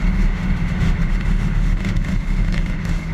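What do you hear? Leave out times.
BMW R1200GS motorcycle's boxer-twin engine running at a steady pace on the road, mixed with heavy wind rumble on the microphone.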